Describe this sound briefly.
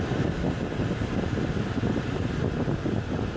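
Steady cabin noise in a car driving slowly along a rough country road: a low rumble of tyres and engine with a constant, even rush over it.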